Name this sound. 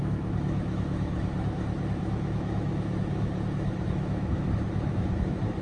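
travel lift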